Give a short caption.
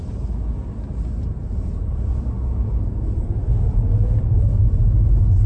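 Car driving on the road: a low rumble that grows steadily louder.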